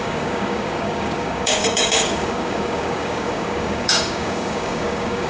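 A few sharp metallic clinks against a stainless steel pot as iron powder is tipped in: three quick ones about one and a half seconds in and a single one about three and a half seconds in, over a faint steady hiss.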